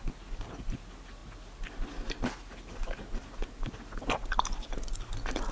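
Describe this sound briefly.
Close-up chewing of a mouthful of yogurt with crunchy seed and cereal-grain toppings.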